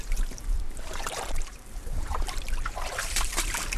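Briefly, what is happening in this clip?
Wind buffeting the microphone in a constant low rumble, with repeated bursts of water sloshing and splashing in a shallow rock pool among kelp.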